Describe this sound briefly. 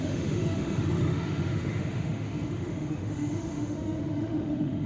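PKP Intercity EU160 Griffin electric locomotive and its train rolling slowly into the station past the platform: a low rumble of wheels and running gear that grows steadily louder as the locomotive comes alongside.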